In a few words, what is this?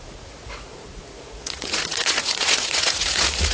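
urination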